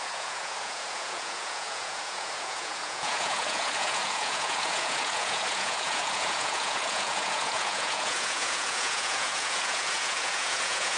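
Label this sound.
creek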